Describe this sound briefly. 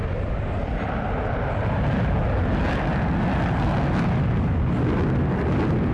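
F/A-18E Super Hornet's twin General Electric F414 jet engines at high power in afterburner, a loud sustained jet sound with crackling.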